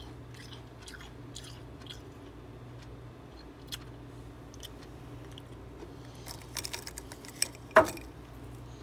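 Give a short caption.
Freezer frost being crunched and chewed.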